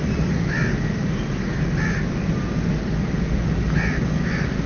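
Crows cawing: a few short calls spaced about a second apart, two of them close together near the end, over a steady low background rumble.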